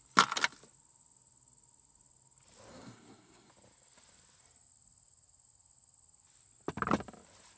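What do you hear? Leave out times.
Mostly quiet, with a thin, steady high-pitched tone throughout.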